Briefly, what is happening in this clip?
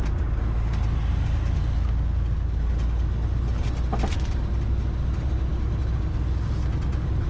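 Diesel engine and road noise of a Mercedes-Benz truck under way, heard inside the cab as a steady low drone.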